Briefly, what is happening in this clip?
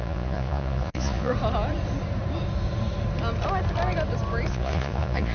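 Steady low rumble of a moving bus heard from inside the cabin, with voices talking in the background.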